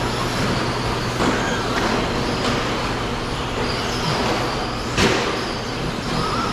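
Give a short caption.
Traxxas Slash electric short-course RC trucks racing on a dirt track: a mix of motor whine and tyre noise, with scattered sharp clacks of trucks landing and bumping.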